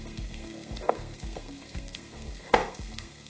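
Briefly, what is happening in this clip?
Oven-baked chicken pieces frying in hot oil in a frying pan: a steady sizzle.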